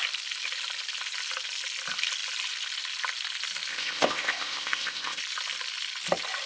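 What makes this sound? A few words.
frying food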